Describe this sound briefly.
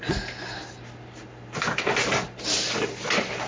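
Brown paper grocery bag rustling as a hand rummages in it and lifts items out.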